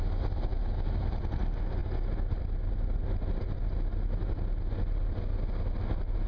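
Steady, loud low rumble of a car cruising at speed, engine and tyre noise heard from inside the cabin.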